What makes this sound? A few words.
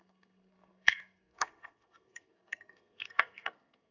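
plastic parts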